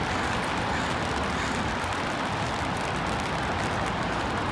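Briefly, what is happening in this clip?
Steady rain falling, with a low, even rumble of city traffic.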